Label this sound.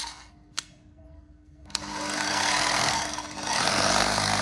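rotary hammer drill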